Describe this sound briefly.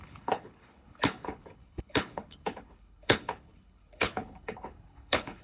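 Hand forging a red-hot steel bar into a crowbar.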